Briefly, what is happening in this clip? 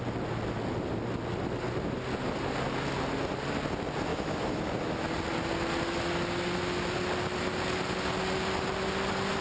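Lotus 61 Formula Ford race car at speed: its Ford four-cylinder engine runs hard under heavy wind rush over the microphone.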